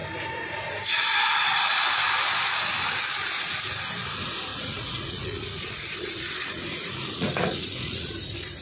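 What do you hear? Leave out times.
Thin egg-and-milk batter sizzling on a hot, oiled nonstick tawa.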